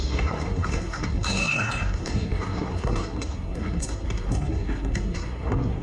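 A puppy and a tabby cat lapping liquid from a shallow bowl: faint, quick wet licking clicks. A short high meow, likely a kitten's, comes about one and a half seconds in.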